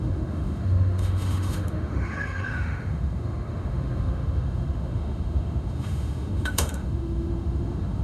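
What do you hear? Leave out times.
Gloved hand and a hand tool scraping and loosening soil from the roots of a ficus bonsai, a low scratchy noise, broken by three sharp clicks.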